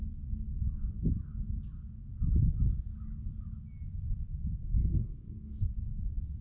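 Wind gusting on the microphone over a steady high-pitched chorus of marsh insects. A bird calls a quick run of about seven notes about a second in, and there are two short chirps later.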